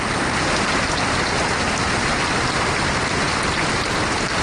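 Steady, faint rainfall, with scattered drops ticking close by.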